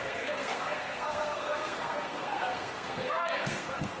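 Shouting voices of players and onlookers across the field. About three and a half seconds in, a single sharp thud of a boot kicking an Australian rules football.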